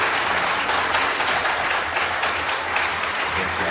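Congregation applauding, a dense, steady clapping that thins a little near the end.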